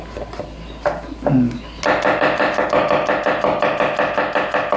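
A chef's knife cutting garlic cloves on an end-grain wooden board. There are a few light, slow cuts at first; from about two seconds in comes fast, even chopping of about seven loud knife strikes a second against the wood.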